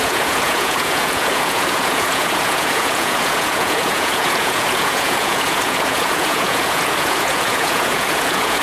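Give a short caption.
River water rushing over rocks and small waterfalls, a steady, even rush that does not change.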